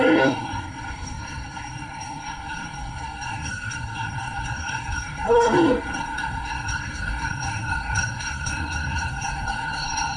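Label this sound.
train horn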